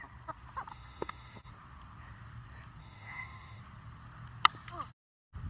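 A plastic wiffleball bat strikes a wiffle ball once, a sharp crack about four and a half seconds in and the loudest sound here. Faint calls are heard in the background before it.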